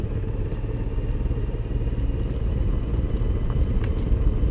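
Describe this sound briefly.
A motorcycle running on the move, with a steady heavy low rumble and an engine note that slowly rises and falls as speed changes.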